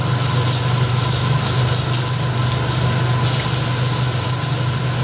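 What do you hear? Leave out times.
Lobster and vegetables sizzling on a teppanyaki steel griddle, with scattered sharp clicks and scrapes of the chef's knife and spatula against the steel, over a steady low hum.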